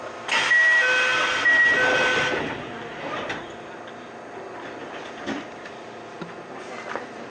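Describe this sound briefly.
Kintetsu electric commuter train standing at a station, heard from the driver's cab.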